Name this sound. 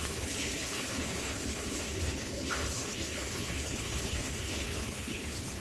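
running water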